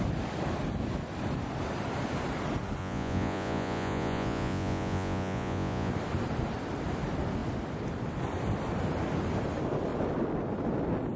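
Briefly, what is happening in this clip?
Lake Superior surf breaking and washing over shoreline rocks in a steady rush of waves, with wind buffeting the microphone.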